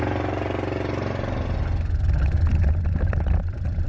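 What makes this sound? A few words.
ATV engine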